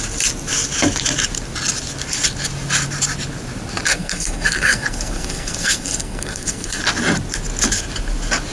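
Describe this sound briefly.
Hands working blue tape and paper: scattered crinkling, rustling and small ticks as the tape is wrapped round a screw shank and a paper cone is rolled onto it to form a blowgun dart's flight.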